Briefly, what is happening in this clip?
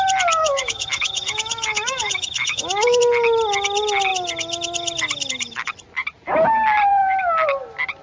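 A frog chorus croaking in a fast, dense rhythm.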